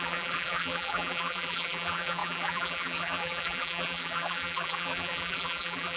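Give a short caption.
Steady sound of running, trickling water, even and unbroken throughout.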